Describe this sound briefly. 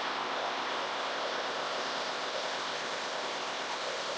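Steady rushing noise of sea surf breaking on a sandy beach.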